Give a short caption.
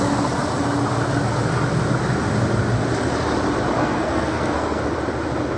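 Two Class 37 diesel locomotives working hard under full power, growing louder as they approach and run past, with the rush of the train over the rails.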